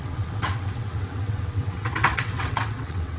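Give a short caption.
Chicken and green peppers stir-frying in a wok, with faint sizzling over a steady low hum, and a metal spatula scraping and clicking against the wok now and then.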